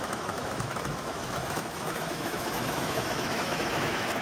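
Model diesel locomotives and cars rolling along three-rail O-gauge track, with steady running noise and faint irregular clicks from the wheels on the rails.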